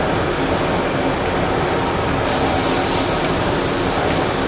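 Steady rumble and rail noise of a train running at speed, heard from the driver's cab while running side by side with a ČD Cargo freight train of covered hopper wagons. A high hiss joins about two and a half seconds in and stops shortly before the end.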